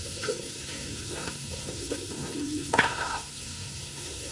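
Grated coconut heating in a non-stick pan, with a steady faint sizzling hiss, and a short clatter about three seconds in.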